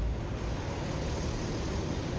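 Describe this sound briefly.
Steady road noise from a motorcycle ridden slowly in traffic: its engine running, wind rumbling on the microphone, and other vehicles passing.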